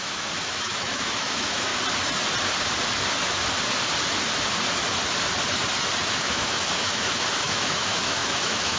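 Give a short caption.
A small cascading waterfall, water rushing steadily down rock ledges.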